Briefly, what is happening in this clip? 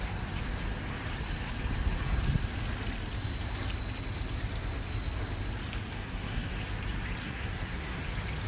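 Steady outdoor background noise: an even hiss over a low rumble, with a few faint clicks.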